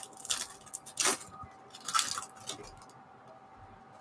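Foil wrapper of a baseball card pack crinkling as it is torn open by hand and the cards slid out, in a handful of short rustles over the first three seconds.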